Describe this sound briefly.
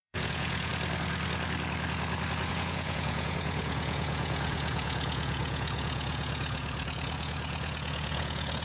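Renegade Falcon light sport aircraft's Lycoming O-235 four-cylinder air-cooled engine and three-bladed propeller running steadily at low power while the plane taxis, with a fast, even pulsing.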